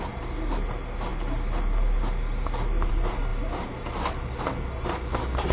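HP inkjet printer printing: a steady low hum with regular clicks from the print head and paper feed, about twice a second. Near the end there is a louder burst of noise as the sheet feeds out.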